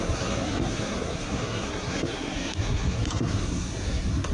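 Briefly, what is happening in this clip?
Wind buffeting the microphone over the wash of breaking surf, with a few scattered sharp clicks.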